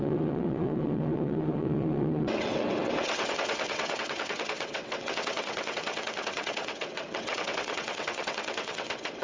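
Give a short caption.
A power hammer striking a glowing twisted steel-cable billet, forge-welding it into damascus, in rapid runs of blows broken by short pauses.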